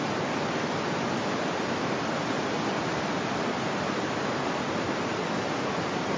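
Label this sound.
river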